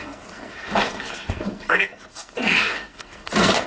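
Men heaving a heavy old Carrier HVAC unit up a staircase in timed lifts: a called "Ready", effortful breaths and grunts coming about once a second, with the unit knocking against the steps. The loudest strain comes near the end.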